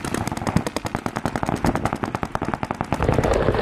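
Paintball markers firing in rapid strings of shots, roughly ten a second, during a speedball game.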